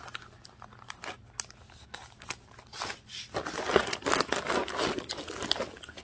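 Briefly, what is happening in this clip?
Clear plastic zip-top bags of seed packets crinkling and rustling as they are handled and sorted.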